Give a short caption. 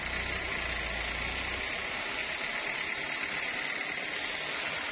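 Belt-driven stationary engine powering a band sawmill, running steadily with a continuous mechanical drone.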